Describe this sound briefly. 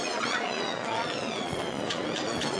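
A tinsel-covered street performer's high, warbling squeaks over the chatter of a busy pedestrian crowd with children.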